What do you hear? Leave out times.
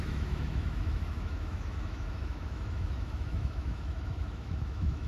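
A vehicle on the move.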